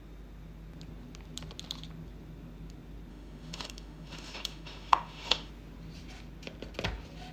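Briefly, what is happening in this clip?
Plastic food packaging (a clear salad container and a dressing sachet) being handled.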